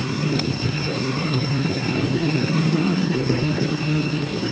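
Steady low engine-like rumble, like a motor or traffic running nearby, under a steady high-pitched whine.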